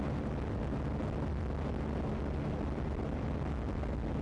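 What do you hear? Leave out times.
KTM Duke 390's single-cylinder engine, fitted with an SC-Project aftermarket exhaust, running steadily at high revs with the throttle held near top speed, about 120–140 km/h, under heavy wind blast on the microphone.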